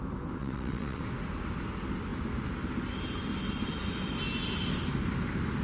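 ALCO WDG3A diesel locomotive's 16-cylinder engine chugging hard under load as it hauls a heavy freight train: a deep, steady rumble that grows slowly louder as the locomotive approaches.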